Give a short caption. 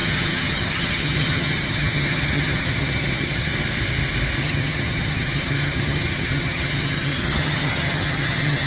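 Steady outdoor background noise: an even hiss over a low hum, unchanging throughout, with no distinct calls or knocks.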